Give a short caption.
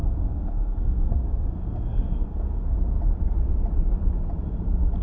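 Road noise inside a moving car: a steady low rumble of engine and tyres.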